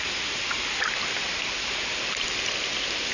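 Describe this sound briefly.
A hand splashing and sloshing in shallow stream water, a scattered series of short splashes, over a steady background hiss.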